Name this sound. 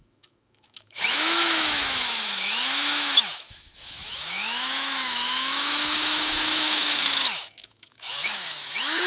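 power tool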